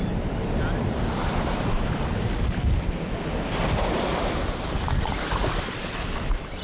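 Wind buffeting the microphone over small waves lapping on a shell beach, with a few light clicks and a sharper knock about six seconds in.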